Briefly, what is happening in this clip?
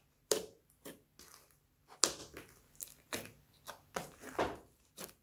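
Slime being kneaded and mixed by hand with foam beads and glitter.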